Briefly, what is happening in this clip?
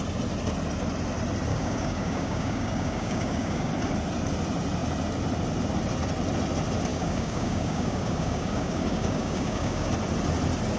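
Combine harvester running steadily while cutting rice, its engine and threshing machinery making one continuous mechanical sound that grows gradually louder.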